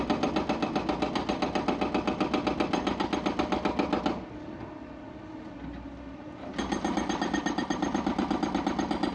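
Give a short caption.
Hydraulic rock breaker on a Hyundai crawler excavator hammering rock with rapid, even blows.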